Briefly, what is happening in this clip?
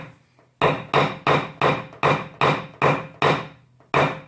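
Paintless-dent-repair knockdown punch struck with a small hammer against a car's sheet-metal trunk lid.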